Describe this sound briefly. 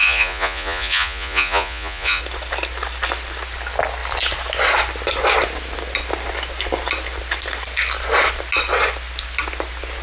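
Close-miked eating: slurping and chewing spicy instant noodles, with many short, irregular mouth smacks and clicks of wooden chopsticks against a glass bowl.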